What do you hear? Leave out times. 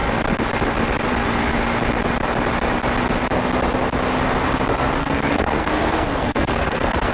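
Bajaj Pulsar NS200's single-cylinder engine running while riding at a steady cruise.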